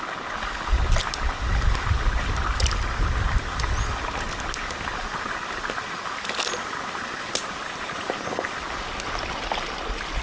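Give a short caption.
Water splashing and trickling in a black wok set over a wood fire, with scattered sharp pops and crackles from the fire.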